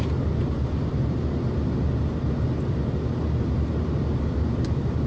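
Steady low rumble of a car idling, heard inside the cabin, with a couple of faint clicks near the end.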